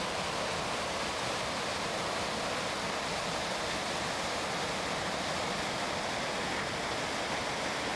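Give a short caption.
Large waterfall: a torrent of white water pouring through a rocky gorge, giving a loud, steady rushing that does not let up.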